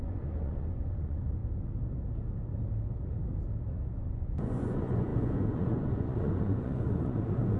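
Steady road and engine rumble of a car travelling at highway speed, heard inside the moving vehicle. About halfway through it becomes louder and hissier.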